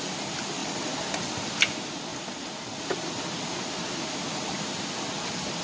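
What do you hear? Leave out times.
Shallow stream running over rocks, a steady rush of water, with occasional sharp knocks and splashes from stones being handled in the water.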